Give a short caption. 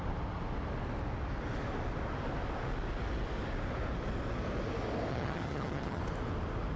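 Busy road traffic: a steady, loud rumble of cars and buses.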